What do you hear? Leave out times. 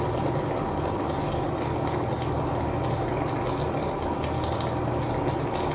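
Pot of chopped chicken simmering in the juice it has released: a steady bubbling sizzle over a low, even hum.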